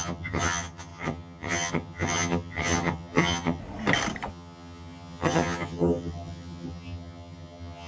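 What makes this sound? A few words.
ratchet wrench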